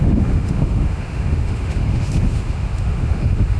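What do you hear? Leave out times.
Wind buffeting the microphone as an uneven low rumble.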